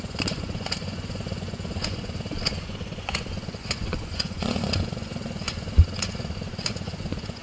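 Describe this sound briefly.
Small dirt bike engine idling steadily.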